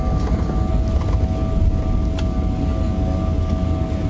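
Airliner heard from inside the cabin during the landing rollout, spoilers up: a loud steady low rumble of engines and wheels on the runway, with a steady engine whine on top.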